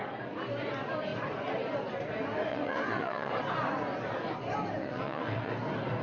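Background chatter: several people talking at once, the words indistinct, in a large echoing room.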